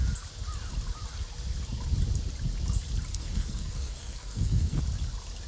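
Running water trickling steadily.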